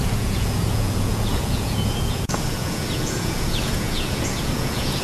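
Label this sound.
bird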